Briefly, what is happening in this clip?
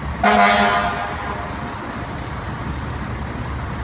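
Fire engine's diesel engine revving as it pulls away.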